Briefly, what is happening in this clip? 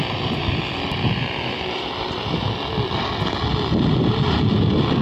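Shortwave static from the speaker of a Sihuadon R-108 portable radio tuned in the shortwave band.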